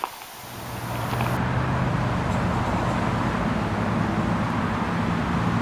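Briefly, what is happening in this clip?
Muffled underwater sound as a hand releases a small smallmouth bass.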